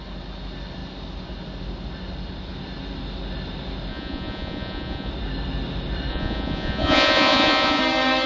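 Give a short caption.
Leslie RS5T five-chime locomotive horn sounding the grade-crossing signal.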